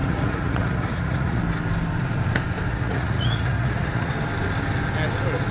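Electric countertop blender motor running steadily as it blends a fruit shake. Partway through there is one sharp click, followed shortly by a brief high chirping.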